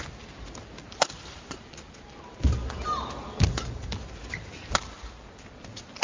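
Badminton rally: sharp racket hits on the shuttlecock, about one a second. Two heavy thuds of footwork on the court come around two and a half and three and a half seconds in, with a brief shoe squeak between them.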